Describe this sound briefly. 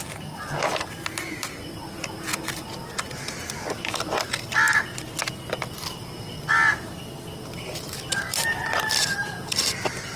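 Pencil tip tapping and scratching against a plastic pencil box: a scattering of sharp little clicks and scrapes.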